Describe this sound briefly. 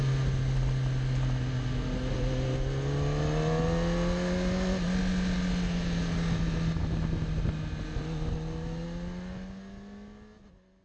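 Sport motorcycle engine heard from the rider's seat while riding, its note slowly rising and falling with the throttle through the bends, over a steady rush of wind noise.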